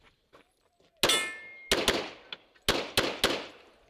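Pistol shots in rapid fire, six in all: a single shot about a second in followed by a ringing steel target, then a quick pair and a fast string of three.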